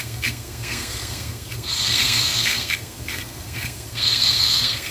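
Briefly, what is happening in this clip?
Single-edge safety razor with a Feather Pro Super blade scraping faintly through lathered stubble in short strokes on an against-the-grain pass.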